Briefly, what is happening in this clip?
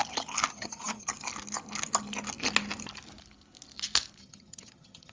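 Close-miked eating sounds: crunchy bites into sauce-glazed fried chicken and wet, sticky chewing, with sharp crackles scattered all through. A faint low hum runs steadily underneath.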